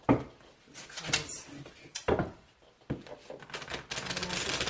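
A deck of tarot cards being handled and shuffled: a few sharp card clacks as the deck is squared and split, then a fast run of card flicks from about three seconds in.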